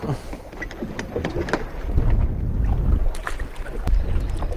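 Wind buffeting the microphone, a low rumble that grows heavier about two seconds in, with scattered light clicks and taps before it.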